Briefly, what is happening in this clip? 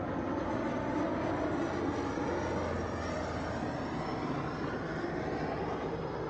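Bombardier Dash 8 Q400 turboprop on approach with its landing gear down, the drone of its twin turboprop engines and propellers growing steadily louder as it passes low overhead.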